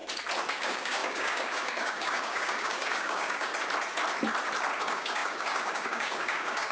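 Audience applauding at the end of a speech: a dense clapping that breaks out suddenly and holds steady.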